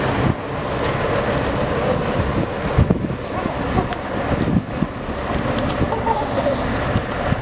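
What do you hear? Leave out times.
Concrete mixer truck's diesel engine running steadily as the truck moves off.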